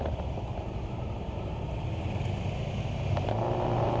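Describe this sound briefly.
Ride on a small motor scooter: the scooter's engine runs steadily, swelling and easing with the throttle, among surrounding scooter and car traffic.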